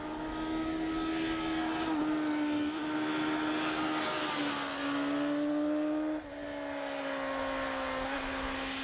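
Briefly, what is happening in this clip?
Suzuki GSX-S750's inline-four engine under way, revving up and down as the bike is ridden hard through bends. Its pitch rises and sags with the throttle.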